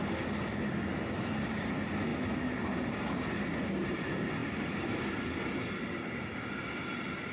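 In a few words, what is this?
train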